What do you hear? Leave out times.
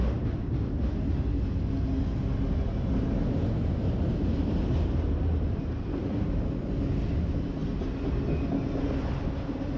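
Freight train of autorack cars rolling slowly past close by: a steady low rumble of wheels on rail.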